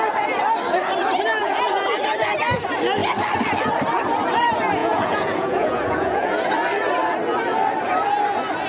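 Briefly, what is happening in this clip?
Crowd of people talking over one another, many voices overlapping continuously with no single voice standing out.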